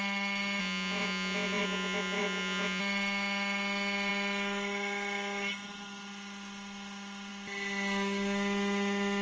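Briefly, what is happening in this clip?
Spindle of a Carvera Air desktop CNC running steadily while milling a resin blank on the 4th-axis rotary chuck.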